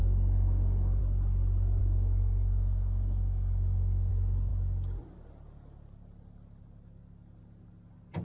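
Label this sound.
boat engine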